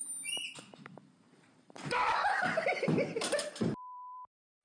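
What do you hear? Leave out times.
Startled shouting and yelling cut by three short censor bleeps, each a steady high beep tone.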